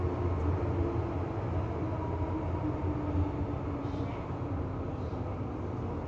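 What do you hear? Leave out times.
MTR M-Train electric multiple unit running on the line, heard from inside the passenger car.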